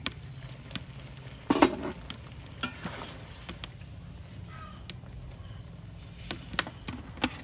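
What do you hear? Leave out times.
A metal spatula knocking and scraping in a wok of simmering, sizzling sauce with giant river prawns in it, with a few sharp clanks.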